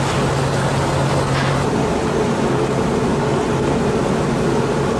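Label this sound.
broth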